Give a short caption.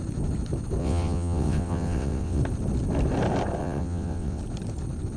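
Wind buffeting the microphone: a loud, low rumble that swells and fades, with a few faint clicks.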